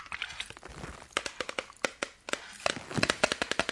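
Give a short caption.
Fingernails tapping on a Nivea bottle held against a plastic-wrapped microphone.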